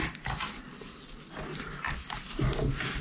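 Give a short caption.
Needle-nose pliers working at the wrist-pin retaining clip in a chainsaw piston.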